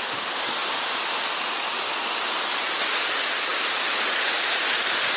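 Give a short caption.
Whitewater rapids rushing through a narrow rock channel.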